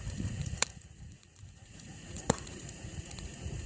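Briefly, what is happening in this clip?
Wood campfire crackling.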